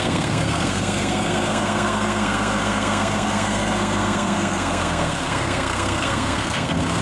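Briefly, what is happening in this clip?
John Deere 5603 tractor's diesel engine running, its speed rising and falling several times while the 542 front loader raises its bucket.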